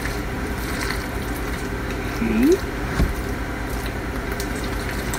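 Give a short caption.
Soft, wet squishing and scraping of creamy potato salad being stirred and pressed with a utensil in a plastic mixing bowl.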